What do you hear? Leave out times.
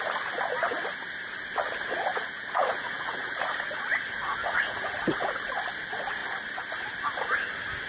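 Shallow river water splashing in short, irregular bursts as someone wades at the edge and scoops or splashes water by hand. A steady high hiss runs underneath.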